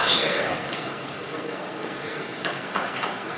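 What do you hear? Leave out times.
Table tennis rally.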